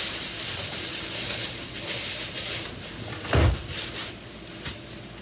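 Rustling movement, then one loud, dull thump about three seconds in: a kitchen drawer being pushed shut.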